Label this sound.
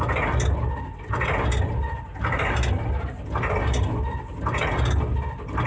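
toy concrete mixer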